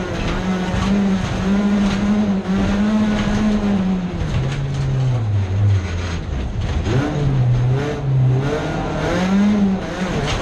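A folkrace car's engine heard from inside its stripped cabin, running hard on a dirt track. The note falls about halfway through as the throttle comes off, then climbs again with short breaks for gear changes. The bare body shell knocks and rattles throughout.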